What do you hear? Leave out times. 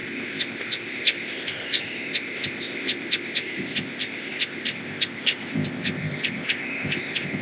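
Great blue heron nestlings begging.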